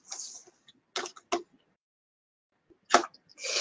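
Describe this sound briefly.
Close-up mouth sounds of someone eating yogurt.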